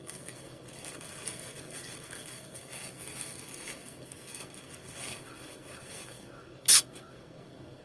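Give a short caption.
Miniature poodle puppies shifting about on a rug: soft, irregular scratchy rustling.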